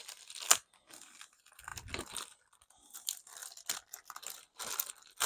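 Packaging being opened by hand: crinkling, crunching and tearing with scattered clicks, a sharp click about a second in and a louder burst of rustling near the end.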